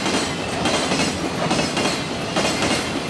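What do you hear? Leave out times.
Long freight train passing.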